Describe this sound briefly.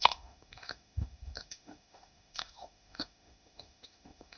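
Close-up chewing of dry, chalky edible clay.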